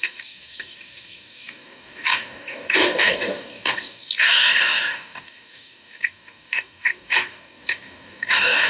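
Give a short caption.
Chisel paring the waste out of a hinge mortise in ash by hand: faint scattered clicks and short scrapes of the steel edge in the wood.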